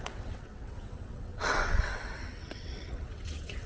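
A person's single sharp exhale close to the microphone about halfway through, over a low steady rumble, with a couple of faint clicks.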